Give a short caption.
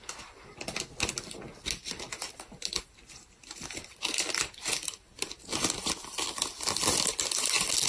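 Clear plastic bags and foil-wrapped booster packs crinkling and rustling as they are handled, with packs being slipped into the bags.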